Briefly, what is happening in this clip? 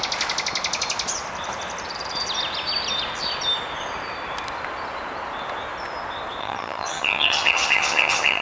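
Several songbirds singing over a steady background hiss.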